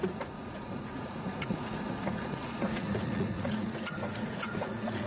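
A stopped car and its dashcam rattling and clicking rapidly and irregularly, growing louder as the earthquake's shaking builds. A low steady hum comes in about halfway.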